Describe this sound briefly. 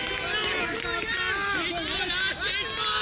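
Many voices overlapping and calling out at once, with no single clear speaker, and scattered short clicks.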